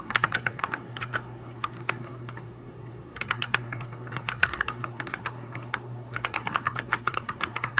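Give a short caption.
Fast typing on a computer keyboard.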